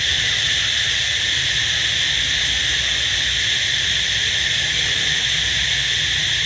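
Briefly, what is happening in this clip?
Steady, unbroken high-pitched drone of a tropical insect chorus. A few faint short calls sound beneath it.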